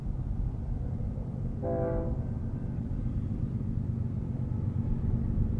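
Air horn of an approaching BNSF freight locomotive sounding one short blast about two seconds in, heard from a distance over a steady low rumble.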